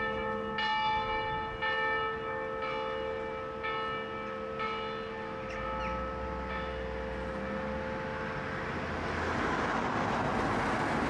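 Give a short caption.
Bells ringing.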